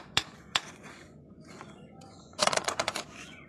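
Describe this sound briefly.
Plastic toy excavator worked by hand, giving bursts of rapid sharp clicking and rattling as the arm and bucket move and scoop sand.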